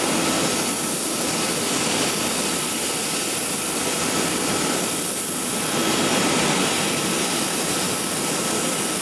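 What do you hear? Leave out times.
Distant jet roar of a four-engine Airbus A380 on its take-off climb.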